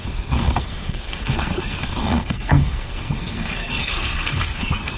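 Low knocks and water lapping at the kayak's hull while a hooked largemouth bass is reeled in, then splashing from about four seconds in as the bass thrashes at the surface beside the kayak.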